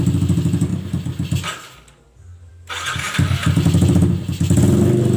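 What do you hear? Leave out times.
Yamaha Jupiter Z motorcycle's four-stroke single-cylinder engine, breathing through a long under-engine racing silencer, starts up and idles.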